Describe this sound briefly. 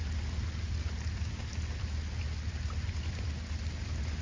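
Storm runoff water pouring out of a drainage pipe, a steady rushing and splashing.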